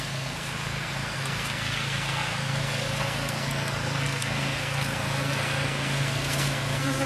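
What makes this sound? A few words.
drone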